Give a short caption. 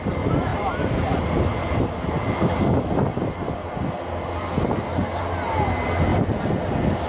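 Airbus A380's four turbofan engines heard from the ground as the airliner banks and flies past, a steady jet rumble with a thin whine, mixed with nearby voices.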